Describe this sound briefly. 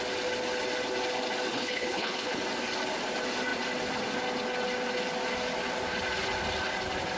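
Rescue helicopter lifting off and climbing away overhead: a steady turbine whine with a high-pitched tone over the rush of the rotor.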